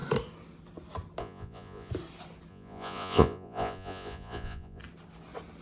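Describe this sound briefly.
Paper and cardboard packaging being handled: irregular rustling and crinkling as white wrapping paper is unfolded from a cardboard box, with scattered sharp taps.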